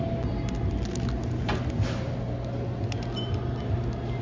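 Shop room tone: a steady low hum with faint steady tones, broken by a few short clicks and light crinkles in the first two seconds.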